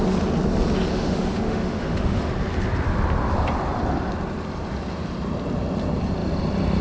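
Steady rumble of road and vehicle noise, with wind on the microphone.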